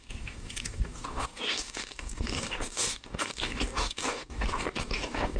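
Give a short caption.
Close-miked eating sounds: cream jjamppong ramen noodles slurped and chewed, with crunchy bites and chewing of fried side dishes such as cheese sticks.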